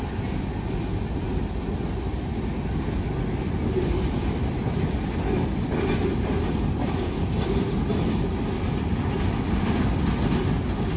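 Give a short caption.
Empty open-top hopper cars of a freight train rolling past, a steady rumble of steel wheels on the rails.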